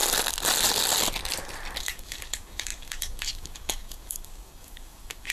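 A clear plastic bag crinkling and rustling as a plastic game-controller fidget pad is pulled out of it. After that comes a string of short, sharp plastic clicks as the pad's buttons and switches are pressed.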